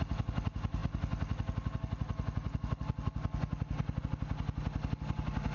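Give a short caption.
2006 Husqvarna TE 610's single-cylinder four-stroke engine idling steadily through an aftermarket LeoVince exhaust, warming up, with an even run of firing pulses.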